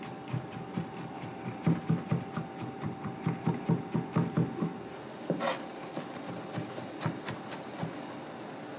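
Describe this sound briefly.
Chef's knife chopping garlic on a plastic cutting board: scattered knife taps.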